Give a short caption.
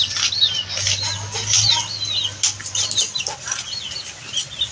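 Wet feathers being pulled and rustled off a scalded chicken by hand, under many short, high chirps of birds repeating throughout, with a few sharp knocks.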